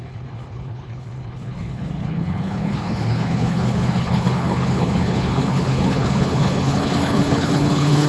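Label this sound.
pickup truck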